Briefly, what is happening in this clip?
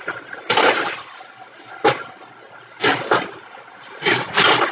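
A spoon stirring beef short ribs with red wine and mirepoix in a large stainless-steel stockpot.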